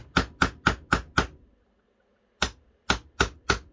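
Ball-peen hammer tapping a pin punch to drift a pin out of a Browning Auto-5 shotgun's bolt, which rests on a wooden armorer's block. The sound is a run of about seven quick blows, roughly four a second, then a pause of about a second, then four more.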